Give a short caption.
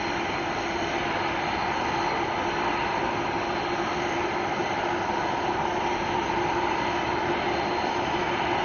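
Boeing 747-400 freighter's four General Electric CF6 turbofans running at taxi thrust.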